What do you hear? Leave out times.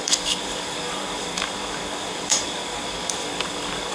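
A few small, sharp clicks and taps as a plastic power-bank case and its circuit board are handled and turned in the fingers.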